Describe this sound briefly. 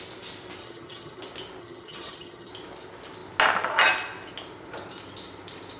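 Beaten eggs frying in hot oil in a wok, a steady sizzle, with scattered clinks and knocks of kitchenware.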